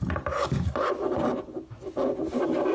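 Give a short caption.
Hand stopping a spinning plastic fidget spinner and handling it on a tabletop: rubbing and scraping of plastic on the surface.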